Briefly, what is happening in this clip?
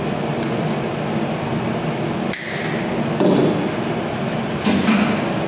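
MIG welder laying short tack welds on steel tube.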